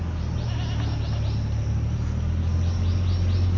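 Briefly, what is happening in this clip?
Outdoor field ambience: a steady low hum, with rapid runs of short, high, falling chirps from small animals repeating throughout, and a few sharp clicks.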